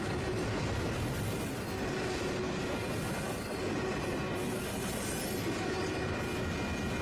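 Double-stack container well cars of a freight train rolling past close by: a loud, steady rumble and clatter of steel wheels on the rails. A steady high ringing runs over it.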